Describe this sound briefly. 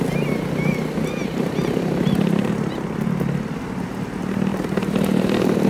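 Urethane wheels of an Exway X1 electric skateboard rolling over interlocking concrete pavers, a steady rumble.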